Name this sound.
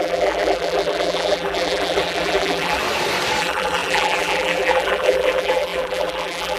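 model train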